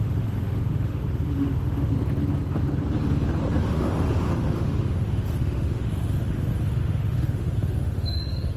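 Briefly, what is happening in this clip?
Street traffic of motorbikes and cars running past, a steady rumble.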